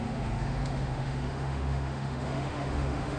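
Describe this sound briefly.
Yamaha outboard motor idling with a steady low hum, over a constant splash of pouring water.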